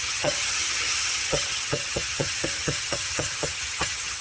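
Ground pork and sausage meat sizzling in a non-stick frying pan, with a wooden spatula breaking it up and knocking against the pan about three times a second.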